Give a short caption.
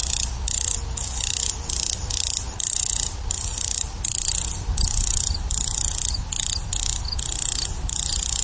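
Insects chirping.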